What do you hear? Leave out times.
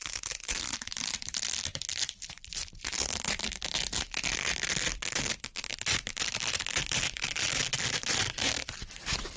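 Velcro hook-and-loop being peeled apart close to the microphone: a white hook-side circle pulled off blue loop fabric, giving long crunchy ripping stretches with short pauses between pulls.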